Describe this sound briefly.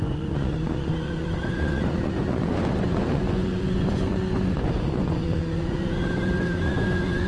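Motorcycle engine pulling away and accelerating through the gears.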